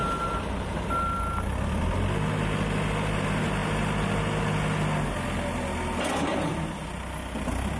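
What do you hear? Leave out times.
CAT 432F2 backhoe loader's diesel engine running as the machine drives and works its loader arm.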